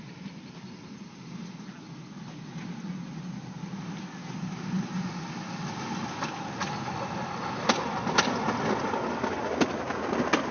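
Bamboo train (norry) approaching on the rails. Its small engine runs steadily and grows louder as it nears, with a run of sharp clacks from the car on the track in the second half. The sound eases off just before the end.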